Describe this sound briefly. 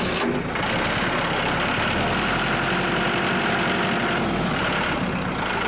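Compact tractor's engine running steadily.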